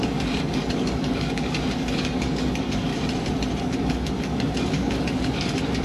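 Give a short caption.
Steady drone of an ST44 'Gagarin' diesel locomotive's two-stroke V12 engine and running gear, heard in the cab, with a few brief clicks.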